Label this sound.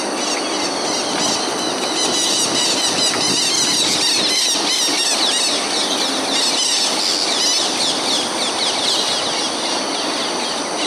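birds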